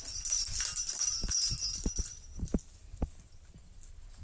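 Christmas decorations being handled: a light metallic jingling for about the first second and a half, then a few dull thumps.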